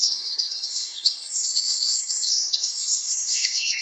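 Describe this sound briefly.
Several small birds singing.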